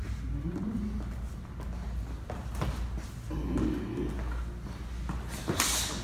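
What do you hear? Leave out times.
Two men sparring: hard breathing and short grunts, with shoes tapping and scuffing on a wooden floor.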